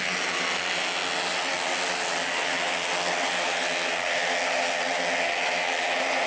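Several racing automatic scooters running at high revs as a pack passes, a dense, steady high-pitched buzz of many engines at once.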